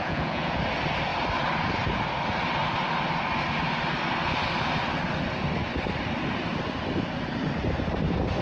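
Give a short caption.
Airbus A320's twin jet engines running at taxi power as the airliner taxis in after landing: a steady rumble and whine that swells and eases a few times.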